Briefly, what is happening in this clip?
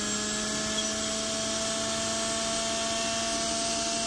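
Electric juicer motor running with a steady hum.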